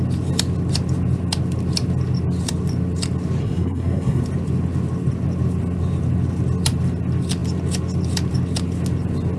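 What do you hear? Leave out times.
Carving knife slicing small shavings from a basswood block: short, crisp, irregular cuts, several close together at times, over a steady low hum.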